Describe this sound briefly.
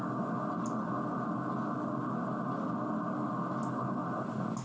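Radio receiver tuned to about 500 kHz playing steady static hiss in a narrow, muffled band, with a few faint crackles from lightning discharges.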